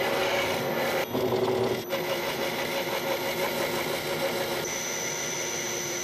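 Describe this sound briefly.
A few metal clicks as a chuck key tightens the jaws of a three-jaw lathe chuck.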